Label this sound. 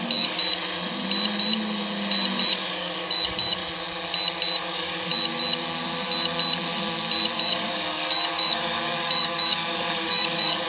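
drone controller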